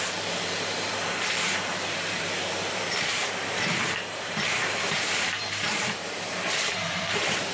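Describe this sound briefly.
Numatic Henry HVT160 vacuum cleaner running, a steady rushing hiss of suction over a low hum, with short rattling clatters again and again as biscuit pieces are drawn up the bare metal wand.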